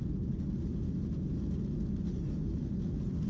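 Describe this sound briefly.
Cabin noise of a Boeing 737 jet airliner moving on the ground: a steady, loud low rumble of the engines and the rolling aircraft, heard from inside the cabin, with no build-up in power.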